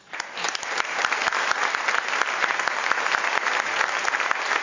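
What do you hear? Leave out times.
The last reverberation of a concert band's final chord dies away.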